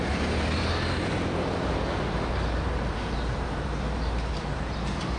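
Street traffic noise with a heavy, steady low rumble. A short high steady tone starts near the end.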